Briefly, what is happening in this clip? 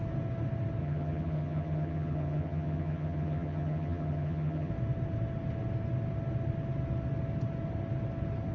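Boeing 787-9's General Electric GEnx-1B turbofan engines running steadily, heard inside the cabin in flight: a constant low rumble with a steady hum tone above it.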